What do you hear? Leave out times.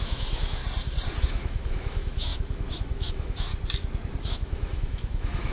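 Aerosol spray paint can hissing in bursts.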